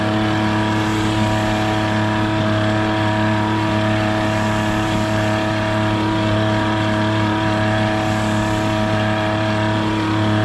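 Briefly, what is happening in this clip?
Small engine of a motorized power sprayer running steadily at constant speed.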